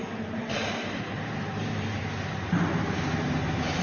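Chalk scratching and tapping on a blackboard as a line of words is handwritten, over a low steady background hum.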